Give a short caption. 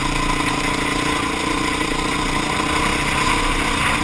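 Enduro trail motorcycle engine running as the bike is ridden over a rough track, heard from a helmet-mounted camera, its note stepping up and down with throttle and gears over a haze of wind and tyre noise.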